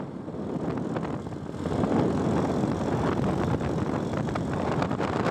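Wind rushing over the microphone of a moving motorcycle, with the motorcycle running under it; it grows louder about one and a half seconds in.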